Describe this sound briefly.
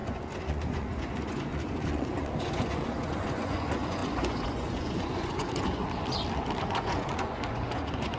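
OO gauge model steam locomotive and coaches running past.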